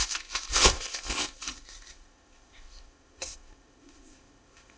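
Foil trading-card pack wrapper being torn open: a few loud crinkly rips in the first two seconds, then quieter handling of the cards with one short click.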